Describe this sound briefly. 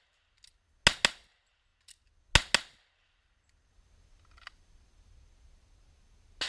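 A shot timer's short start beep.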